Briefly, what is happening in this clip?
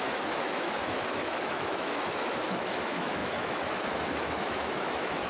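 Steady rush of flowing water, such as a mountain stream or small waterfall, holding an even level throughout.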